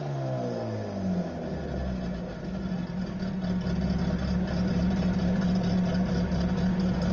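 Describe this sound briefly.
Honda Civic engine running on a chassis dyno with the driven tyre spinning on the roller. The revs rise briefly, hold.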